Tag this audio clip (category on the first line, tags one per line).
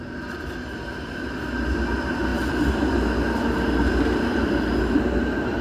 Sound effects > Vehicles
city
public-transport